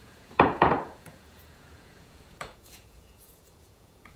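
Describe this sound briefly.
Gloved hands working crystal mooncake dough.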